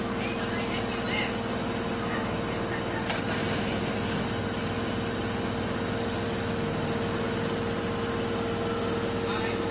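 LG direct-drive washing machine spinning its drum at a steady speed, with a steady hum and a steady whine from the motor.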